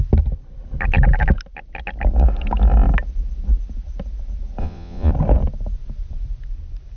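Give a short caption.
Creek water flowing, heard underwater through a camera's waterproof housing.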